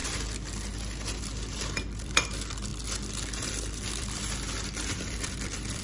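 Soft plastic takeaway bag crinkling while vegetables are spooned out of it into a bowl of soup, with faint wet stirring sounds and a single sharp clink of the metal spoon about two seconds in.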